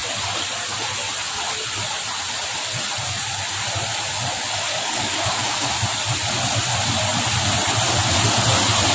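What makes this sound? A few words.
stream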